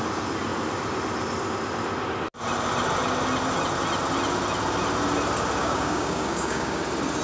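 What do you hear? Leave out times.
Class 43 HST power car diesel engines running at a station platform.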